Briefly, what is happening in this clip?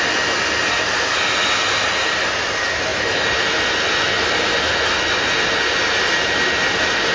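Handheld hair dryer running steadily, blowing air onto hair: a constant rush of air with a thin, steady high whine from the motor.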